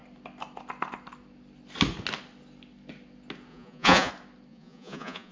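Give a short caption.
Scattered metal clicks, taps and a few louder knocks from hand tools and parts while a car starter motor's rear end cap is unbolted and lifted off its brush holder, over a steady low hum.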